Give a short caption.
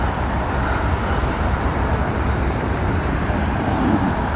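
Steady road traffic noise, with a low rumble of breeze on the microphone.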